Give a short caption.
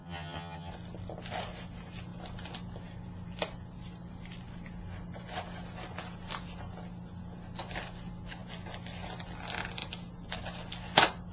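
Hands opening a mailed package.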